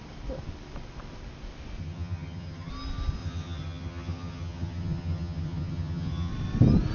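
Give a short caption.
Electric motor and propeller of a radio-controlled model biplane flying overhead at a distance, a thin whine that rises in pitch as the throttle opens a couple of times, with wind rumbling on the microphone.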